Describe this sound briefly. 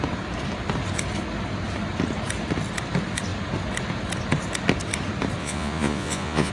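Steady rush of running water, with scattered light clicks and taps throughout as wet fish are handled on a metal tray.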